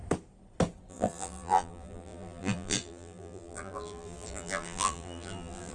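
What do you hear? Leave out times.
Sharp knocks of a knife striking a coconut's hard shell to crack it open, several in quick succession.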